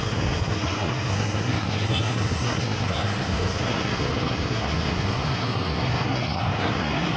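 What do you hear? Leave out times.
Airbus A330-200 jet airliner passing low overhead on final approach.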